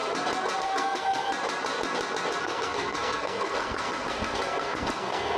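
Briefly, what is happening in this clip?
A group banging on pots, cans and other household objects as noisemakers, a fast, steady clatter of many strikes, with voices shouting over it.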